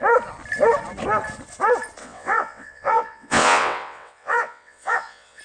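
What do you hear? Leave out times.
Hunting hound baying at a downed wild boar.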